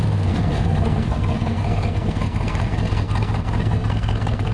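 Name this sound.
car engine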